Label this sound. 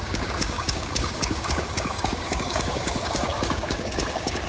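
water flow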